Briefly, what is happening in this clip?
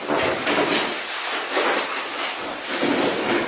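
Dancers' feet shuffling, sliding and stepping on a wooden floor, with clothing rustling and soft bumps of bodies moving against each other. The sounds come as irregular soft swishes with a few small knocks.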